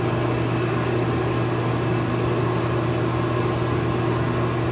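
Steady low hum with a faint hiss: room tone, with no other event.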